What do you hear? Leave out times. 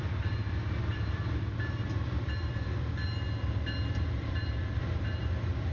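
A lead consist of four BNSF diesel locomotives approaching and passing at track speed, pulling an intermodal stack train.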